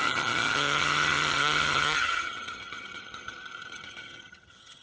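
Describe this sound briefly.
Chainsaw running at idle.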